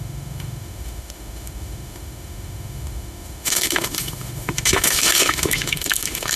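A freshly caught fish splashing in a plastic bucket of water as it is put in: a sudden burst of irregular splashes about three and a half seconds in that goes on for about three seconds.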